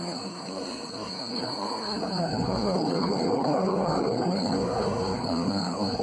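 Helicopter flying overhead behind the clouds: its engine and rotor noise swells to its loudest about three and a half seconds in, then fades. Insects chirr steadily and high underneath.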